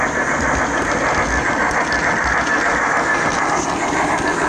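OO gauge model trains running on the layout: a steady whirr of small electric motors and wheels rolling over the track and points.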